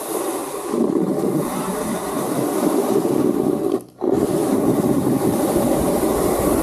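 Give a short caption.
Snowboard edges scraping and carving over groomed snow, with wind rushing over the action camera's microphone from riding at speed.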